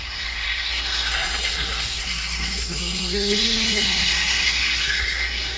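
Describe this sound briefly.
Radio-controlled model trike's motor and propeller humming as it flies past, growing louder as it comes overhead and dropping in pitch as it moves away.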